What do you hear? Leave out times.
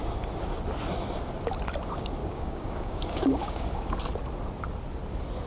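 Water lapping and sloshing against a float tube while a hooked pike thrashes at the surface close by.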